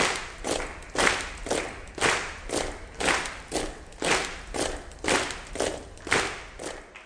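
Audience clapping in unison to a steady beat, about two claps a second, dying away near the end.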